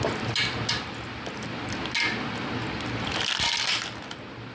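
Ice cubes knocked out of a plastic ice tray and dropping into a stainless steel bowl: a few separate clinks, then a louder clatter of several cubes about three and a half seconds in.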